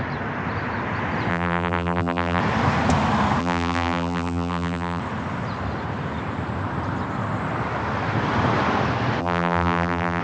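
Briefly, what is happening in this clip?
Night street traffic: about five cars pass one after another, each a rising and falling whoosh.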